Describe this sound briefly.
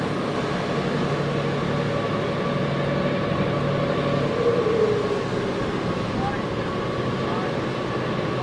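Steady low drone of a large fishing boat's engines as it motors in through the inlet, with a constant outdoor background hiss.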